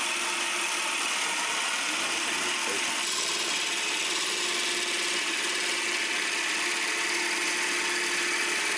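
Bosch jigsaw with an acrylic (PMMA) blade cutting through an acrylic sheet: the motor runs at a steady speed while the reciprocating blade chatters and rasps through the plastic.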